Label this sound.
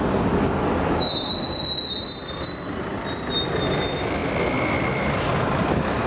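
bus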